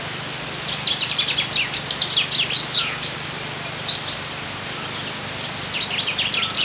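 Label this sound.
birds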